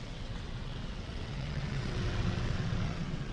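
Street traffic below an open window, with a motor vehicle passing that grows louder to a peak about two and a half seconds in and then fades.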